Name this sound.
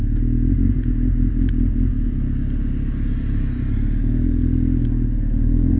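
motorcycle engine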